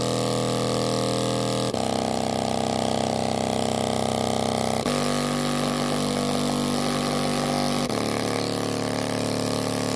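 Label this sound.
speaker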